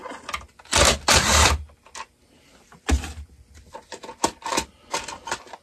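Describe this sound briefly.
Hand tools and small metal and plastic parts clicking and clattering on a workbench as a chainsaw is taken apart.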